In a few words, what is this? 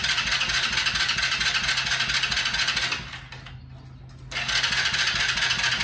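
engine starter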